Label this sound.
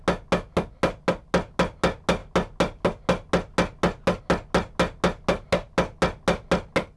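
hammer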